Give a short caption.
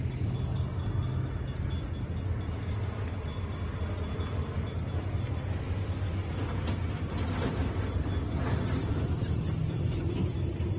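An EMD SW1500 switcher locomotive's diesel engine runs as a low, steady rumble while the locomotive approaches.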